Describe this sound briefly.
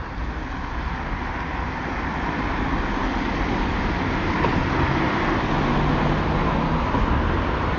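A car driving past on the road.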